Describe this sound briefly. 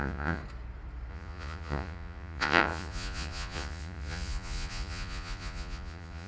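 A brush scrubbing a barbecue grill: rasping scrape strokes, first a few separate ones.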